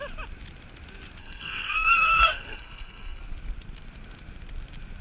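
A girl's loud, high-pitched scream lasting under a second, about two seconds in, ending in a falling glide. Under it runs the steady rumble of an alpine coaster sled rolling along its metal rail, with wind on the microphone.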